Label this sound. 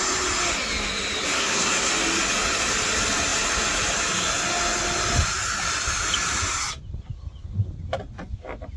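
power drill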